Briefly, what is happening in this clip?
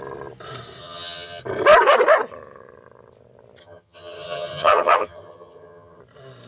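A dog barking in short outbursts.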